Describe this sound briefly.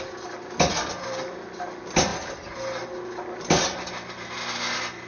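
Power hammer driving a hot cut into a glowing round bar of 52100 steel: four single blows.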